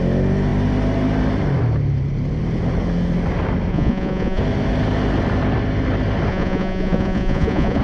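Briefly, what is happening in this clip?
Polaris Sportsman 570 ATV's single-cylinder engine running under way on a trail.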